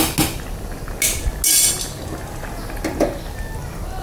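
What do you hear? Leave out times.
Metal utensil clinking against a steel cooking pot.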